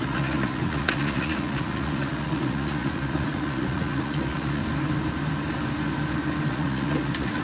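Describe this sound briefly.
Spatula stirring a sauce of minced pork and tomato in a nonstick frying pan, with faint scrapes and a few light taps, over a steady low hum.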